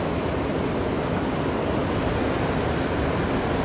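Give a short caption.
Steady rush of river water pouring over a low dam spillway, mixed with wind buffeting the microphone.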